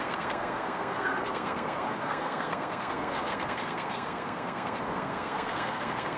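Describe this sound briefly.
Soft pastel stick scratching and rubbing across textured paper in steady strokes, with a few short bird calls scattered through it.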